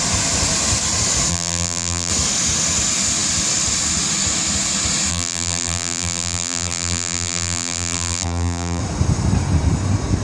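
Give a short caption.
Steady hiss of steam escaping from GWR Castle-class steam locomotive 5029 Nunney Castle as it runs slowly into the platform, a white plume of steam showing low down by its front wheels.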